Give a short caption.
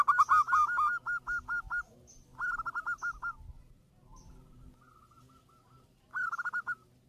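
Zebra dove (perkutut) cooing: about seven phrases of quick, rolling staccato notes with short pauses between.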